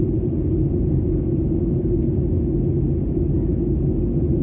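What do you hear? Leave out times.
Steady airliner cabin drone in flight: engine and airflow noise with a constant low hum, unchanging throughout.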